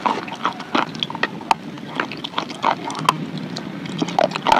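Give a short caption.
Close-up biting and chewing of a lump of chalk.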